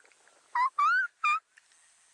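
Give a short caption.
A person imitating a Gambel's quail call close by.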